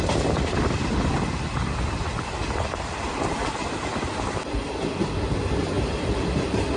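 Passenger train running at speed, heard from an open coach doorway: a steady rumble of wheels on the rails with occasional sharp clacks.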